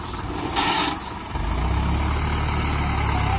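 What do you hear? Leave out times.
Mahindra 585 DI XP Plus tractor's four-cylinder diesel engine working under load as it pulls a soil-loaded trolley over loose ground.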